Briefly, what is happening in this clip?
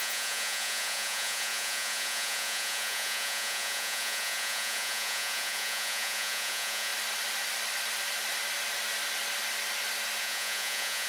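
Electric nail drill filing down an acrylic/gel nail, over the steady rush of a tabletop nail dust collector's fan, as the nails are shortened and prepared for a gel refill.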